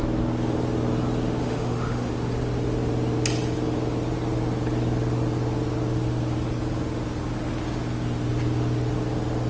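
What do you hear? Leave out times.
A steady low engine drone, holding one pitch.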